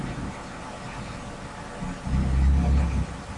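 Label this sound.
rumble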